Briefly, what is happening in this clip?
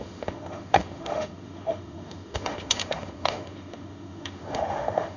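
Handling noise from a handheld camera: irregular small clicks, taps and rustles, a couple of them sharper, over a faint steady low hum.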